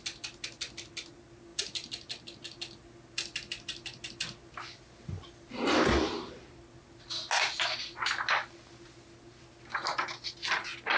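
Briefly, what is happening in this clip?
An IBM Selectric Model 1 electric typewriter being typed on in fast, dense runs of rapid key strikes over the machine's steady motor hum.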